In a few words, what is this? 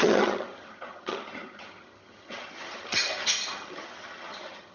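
filing cabinet drawer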